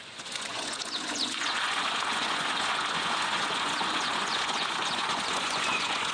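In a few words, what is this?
water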